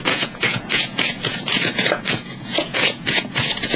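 Tarot cards being shuffled by hand: a run of crisp card slaps and flicks, several a second.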